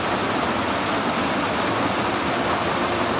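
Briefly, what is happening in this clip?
Mountain stream rushing steadily.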